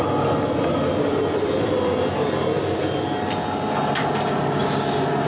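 Steady hum and whir of the International Space Station's cabin ventilation fans and equipment, a constant machine drone with several held tones. A few faint clicks sound through it in the middle.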